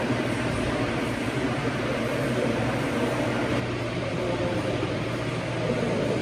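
Electric fan running, a steady rush of air over a constant low hum; the level drops slightly about three and a half seconds in.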